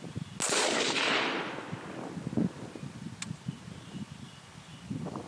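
A single rifle shot about half a second in, fired at a ceramic body-armor plate target, followed by a rolling echo that fades over about a second. A faint sharp tick comes a few seconds later.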